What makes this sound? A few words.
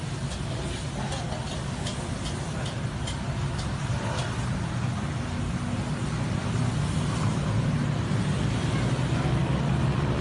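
wok burner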